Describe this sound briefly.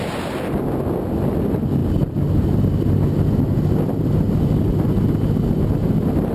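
Wind rushing over the microphone of a Yamaha TDM 850 motorcycle riding at road speed, with the bike's parallel-twin engine running steadily underneath.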